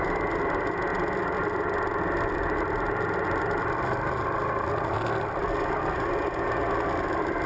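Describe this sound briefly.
Suzuki DL1000 V-Strom's V-twin engine running steadily at riding speed on a gravel road, over a low rumble of wind and tyre noise on the bike-mounted microphone.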